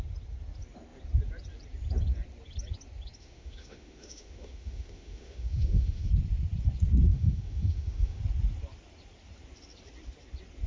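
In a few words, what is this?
wind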